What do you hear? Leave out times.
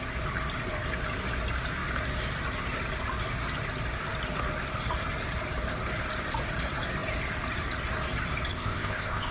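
Water running steadily through a two-current choice flume, an even trickling flow, with a faint steady hum underneath.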